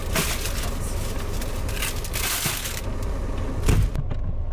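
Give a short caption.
Plastic grocery bags rustling and crinkling in several bursts as they are handled and loaded into the back of a vehicle.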